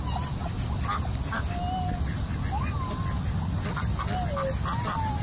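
Waterfowl giving a few short, scattered calls over a steady low rumble.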